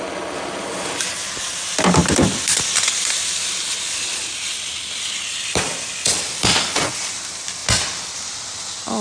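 Handheld roman candle fireworks firing: a quick cluster of sharp pops with hissing about one and a half seconds in, then single sharp pops a second or two apart. A brief falling whistle comes near the end.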